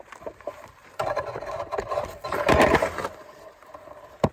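Metal rattling and scraping as a pin is worked by hand in the cast-iron drawbar hitch of a Farmall Cub tractor, loudest about three seconds in, followed by one sharp click near the end.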